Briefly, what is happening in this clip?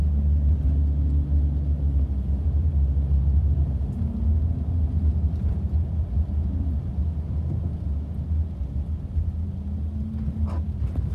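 Low, steady rumble of engine and tyre noise inside a moving car's cabin, with the engine's pitch rising and falling a little as the car creeps along in traffic.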